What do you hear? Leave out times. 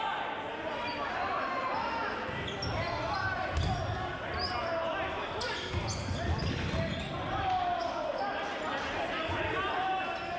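Dodgeball play in a gymnasium: many players shouting and calling over one another, with dodgeballs bouncing and smacking on the hardwood floor several times. The sound carries the reverberation of a large hall.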